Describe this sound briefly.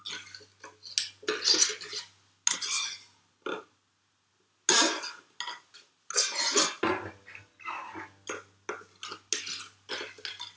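A small object worked against a cardboard gift box, making irregular scratchy, rattling strokes in short runs with brief pauses.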